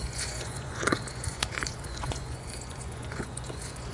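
Steel stirring wand working through molten copper and borax flux in a crucible, with irregular crackles, pops and scraping clicks, two sharper ones about a second and one and a half seconds in, over a low steady hum.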